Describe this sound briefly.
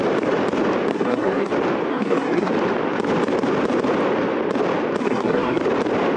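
Fireworks display.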